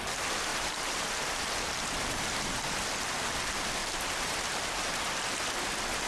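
Steady rush and splash of a shallow, fast river as two people wade across it.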